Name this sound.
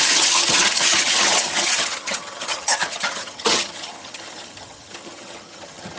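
plastic packaging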